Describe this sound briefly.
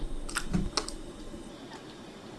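Liquid kitchen sounds: a short pour of Chungha rice wine into the pot.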